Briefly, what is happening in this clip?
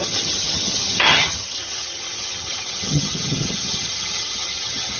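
Plasma cutter cutting quarter-inch steel plate: a steady, loud hiss of the arc and air jet with a low hum beneath.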